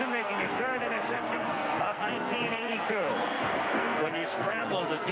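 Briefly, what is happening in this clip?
Large stadium crowd cheering loudly and steadily after an interception, a mass of many voices at once.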